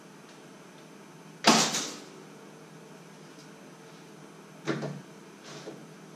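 Hard kitchen items knocking on a countertop: a loud sharp clack with a quick second knock about one and a half seconds in, and a softer clack about three seconds later.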